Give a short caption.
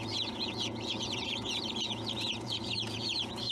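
A crowd of newly hatched chicks peeping continuously, many short, rapid, high chirps overlapping, over a steady low hum.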